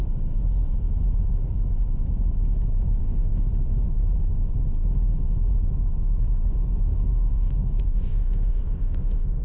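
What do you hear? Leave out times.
A car driving along a road, heard from inside the vehicle: a loud, steady low rumble of engine, tyres and wind.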